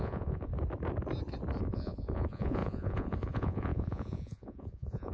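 Wind buffeting the microphone as a loud low rumble, with a short voice near the end.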